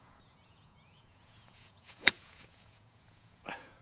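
Sand wedge striking a golf ball cleanly out of the rough: a single sharp click about two seconds in.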